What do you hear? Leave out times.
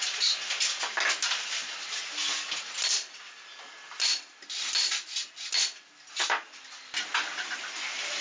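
Pneumatic nail gun firing nails into thin wooden roof slats.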